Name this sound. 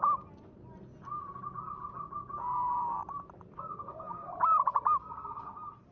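zebra dove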